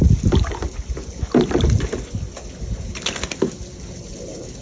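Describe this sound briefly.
Bobcat pawing and splashing in the water of a plastic kiddie pool.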